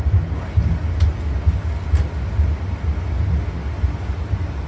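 Steady low rumble inside a Boeing 787 flight deck as the airliner rolls along a wet runway after landing, with a couple of faint clicks about one and two seconds in.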